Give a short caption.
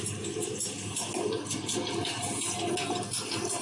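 Underwater ambience: a dense, irregular crackle of sharp clicks over a faint low rumble.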